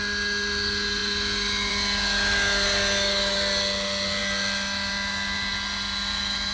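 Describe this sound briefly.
Radio-controlled scale model helicopter hovering low. Its glow-fuel engine runs at a steady high pitch under the rotor whine.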